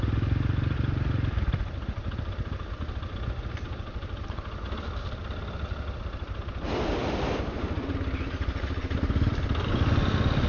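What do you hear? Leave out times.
Quad bike engine running slowly along a rough, rutted dirt track, with occasional knocks and rattles as it goes over bumps.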